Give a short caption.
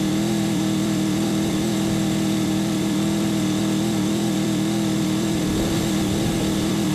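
Motorcycle engine running at steady revs.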